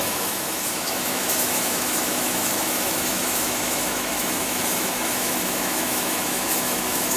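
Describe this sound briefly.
Ward 10/13 capstan lathe with its 20 hp motor running under power, a steady mechanical drone of motor and headstock gearing.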